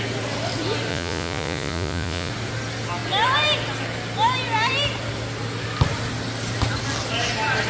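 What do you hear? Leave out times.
Gymnasium ambience during power soccer play.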